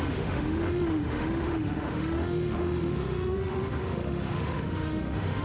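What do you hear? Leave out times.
Quad bike and motorcycle engines revving, their pitch rising and falling again and again.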